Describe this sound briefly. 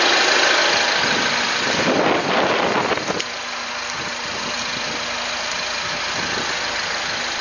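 Car engine idling steadily.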